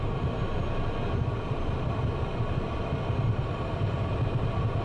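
Cessna Citation business jet's turbofan engines running during taxi, heard from the cockpit as a steady low rumble with a faint steady whine.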